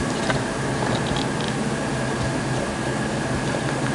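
A silicone spatula stirring thick cake batter in a plastic blender jar, with a few faint scrapes and taps against the jar, over a steady low hum.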